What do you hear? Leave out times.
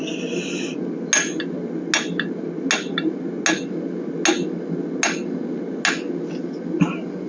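Light hammer taps on a small punch, marking eyelashes into a forged steel bear head.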